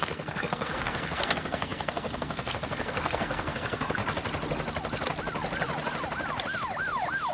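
A steady, fast low pulsing like a running engine under a dense wash of noise. About five seconds in comes a run of quick falling whistle-like sweeps, several in a row.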